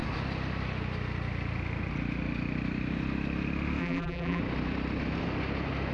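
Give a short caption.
Crossfire Korak motorcycle engine running at road speed, its pitch climbing several times as the rider accelerates through the gears. Heavy wind noise on the microphone runs over it.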